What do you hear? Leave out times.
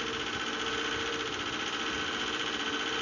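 Perkins diesel engine of a Wacker Neuson ST45 skid steer in runaway: it runs on out of control, at a steady pace with a steady whine, and will not shut off with the key.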